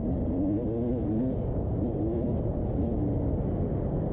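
Yamaha YZ250 two-stroke dirt bike engine being ridden hard, its pitch rising and falling over and over with the throttle, over a dense low rumble.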